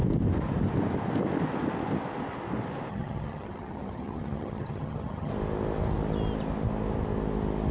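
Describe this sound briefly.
LMS Princess Coronation class steam locomotive 46233 Duchess of Sutherland, a four-cylinder Pacific, heard working a train.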